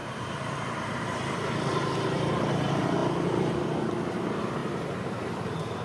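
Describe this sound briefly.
A motor vehicle going by.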